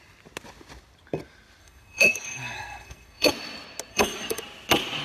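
A sledgehammer striking a steel splitting wedge driven into a log four times, each blow a sharp metallic clink with a short ring, with crackling from the wood between the later blows as the log splits open.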